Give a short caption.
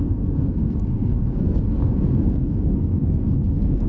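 Car running on town streets, heard from inside the cabin: a steady low engine and road rumble.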